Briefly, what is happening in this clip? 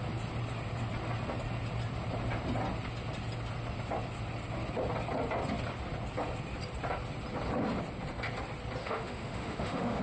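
Tata Prima tipper truck's diesel engine running steadily.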